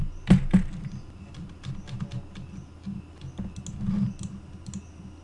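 Computer keyboard and mouse clicks, scattered single clicks at irregular intervals, with two louder ones near the start.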